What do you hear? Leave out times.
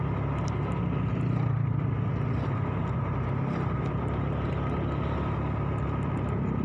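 Motorcycle engine running steadily while riding, with road noise; its pitch shifts a little a few times as the speed changes.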